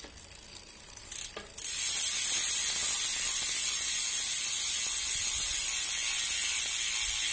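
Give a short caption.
Bicycle rear freehub ratcheting in a steady, loud buzz as the drivetrain is turned on a stand to test a freshly refitted chain quick link.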